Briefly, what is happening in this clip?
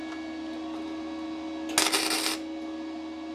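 Flux-cored MIG welder on 0.7 mm sheet steel, turned down to 70 A.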